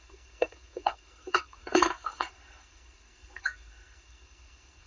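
Several light taps and clinks of glassware against a metal tea strainer and porcelain teacup, the loudest about two seconds in, with one more tap a little later.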